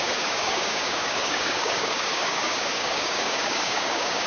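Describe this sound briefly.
Water running down an indoor artificial waterfall column into its pool: a steady, even rush of falling water with no breaks.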